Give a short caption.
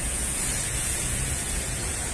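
Steady outdoor background noise while walking: a hiss with a low rumble, like wind on the microphone, and faint voices.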